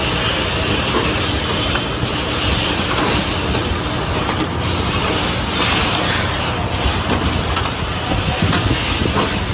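Rotary perfume filling and crimping machine running, its chain conveyor and mechanism giving a steady hum with an even hiss. A few sharp clicks and knocks come in the last few seconds.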